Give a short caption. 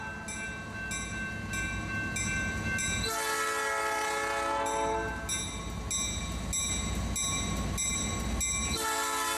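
Air horn of a Norfolk Southern EMD SD40-2 diesel locomotive leading a freight train.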